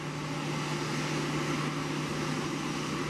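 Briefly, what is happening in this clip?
Airbus A320-200 jet engines running steadily at taxi power.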